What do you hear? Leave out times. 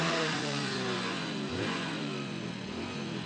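Hero Honda Passion motorcycle's single-cylinder four-stroke engine revved hard while standing still. The revs rise and fall back several times.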